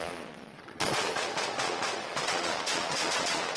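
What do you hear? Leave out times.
Automatic gunfire in a firefight.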